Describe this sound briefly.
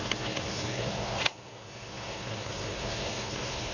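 A steady mechanical hum over a constant hiss.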